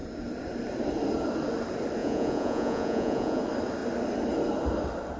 Soundscapes > Urban
A sound of a tram passing by. The sound was recorded from Tampere, next to the tracks on the street. The sound was sampled using a phone, Redmi Note 10 Pro. It has been recorded for a course project about sound classification.